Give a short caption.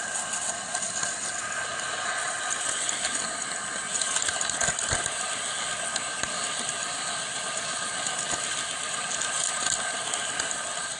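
Model train running on its track, heard from a camera riding on board: a steady small electric motor whine and wheel noise.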